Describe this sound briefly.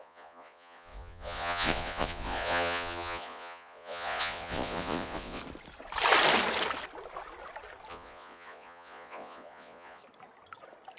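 Water sloshing and splashing.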